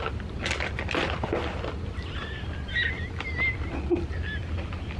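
Chewing of hard, crunchy Bissli snack pieces, a few crackly crunches in the first second and a half, then a bird chirping faintly several times in the background.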